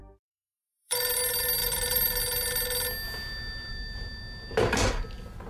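A corded landline telephone rings once for about two seconds, the ring dying away over the next second or so. About four and a half seconds in comes a loud clunk, the handset being picked up.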